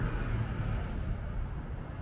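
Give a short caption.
Road traffic: engines running as vehicles pass.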